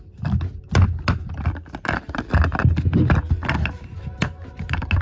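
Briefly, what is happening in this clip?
Hard plastic parts of a G.I. Joe Cobra Stinger toy jeep clicking and tapping as they are handled and pressed together. An irregular run of sharp clicks, with a few louder snaps.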